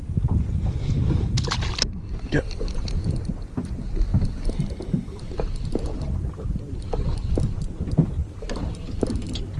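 Wind rumbling on the microphone and water noise around a small boat at sea, with scattered clicks and rustles from hands handling a hooked fish and a spinning reel.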